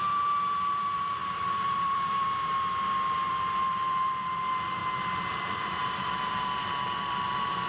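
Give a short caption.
De Havilland Venom's Ghost turbojet running on the ground: a loud whine over a steady rush.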